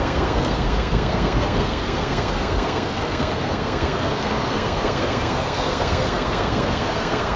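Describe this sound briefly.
Storm wind and heavy surf breaking on a rocky shore.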